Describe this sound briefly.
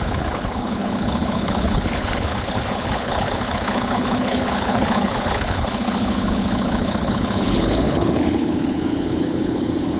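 Detroit Diesel DD15 inline-six diesel engine idling steadily.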